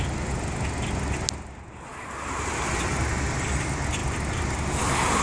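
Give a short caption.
Street traffic: a steady low rumble of city road noise.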